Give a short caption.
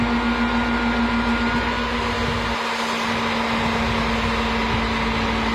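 MAN truck's diesel engine running steadily while it powers the Palfinger crane's hydraulics.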